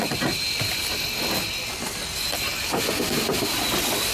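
Cardboard box of a diecast model car being handled and opened: scattered rustles and light taps, with one sharp click about three seconds in.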